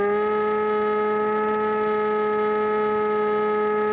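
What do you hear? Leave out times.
Electric motor and propeller of an AXN Floater Jet RC plane whining steadily in flight, heard through its onboard camera.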